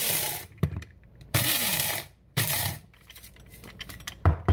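Small electric coffee grinder grinding whole coffee beans in short pulses for a coarse grind: three bursts of motor whirring, the first ending soon after the start. Near the end come a series of sharp clicks and knocks, the loudest sounds, as the grinder is tipped over and its grounds knocked out.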